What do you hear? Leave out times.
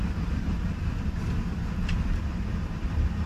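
Steady low rumble inside a passenger car of a Deutsche Bahn ICE 4 high-speed train.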